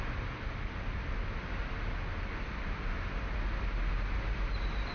XinShou Park, Taipei City - Sitting in the park
Sitting in the park, Environmental sounds, Motorcycle sound, Traffic Sound, Binaural recordings, Zoom H4n+ Soundman OKM II
6 February 2014, ~18:00